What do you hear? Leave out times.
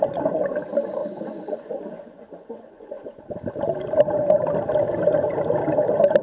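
Scuba regulator exhaust bubbles rumbling underwater.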